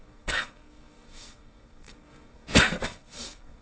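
A man coughing twice, about half a second and about three seconds in, each cough followed by a breath in.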